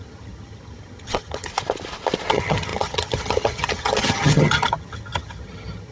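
Handling noise: a sharp click about one and a half seconds in, then a few seconds of irregular clicks, taps and rustling as a hand picks up a phone lying on a trouser-covered lap, then it goes quiet again.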